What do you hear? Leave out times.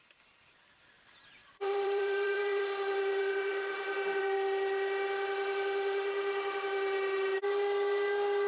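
Random orbital sander running on a wooden tabletop: a loud, steady whine with a hiss of sanding.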